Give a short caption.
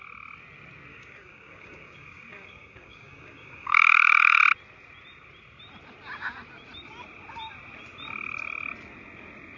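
Male gray tree frog giving its breeding call.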